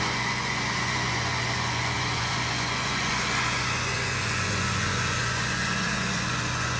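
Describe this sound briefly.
Toro zero-turn riding mower's engine running steadily while mowing grass.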